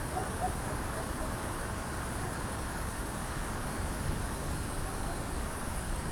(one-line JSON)
{"title": "path of seasons, august forest, piramida - wind rattle, crickets", "date": "2014-08-11 21:15:00", "description": "evening forest ambience", "latitude": "46.58", "longitude": "15.65", "altitude": "376", "timezone": "Europe/Ljubljana"}